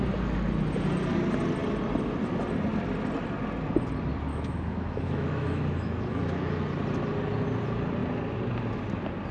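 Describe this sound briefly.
Street traffic: motor vehicle engines running close by over a steady road rumble, their low tone shifting as they move.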